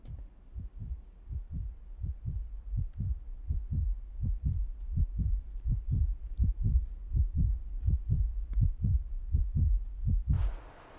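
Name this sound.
heartbeat effect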